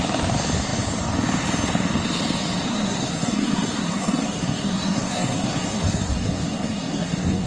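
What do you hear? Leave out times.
Airbus H145's twin Safran Arriel 2E turboshaft engines running on the ground during an engine wash: a steady turbine whine with a constant high tone over a broad rumble.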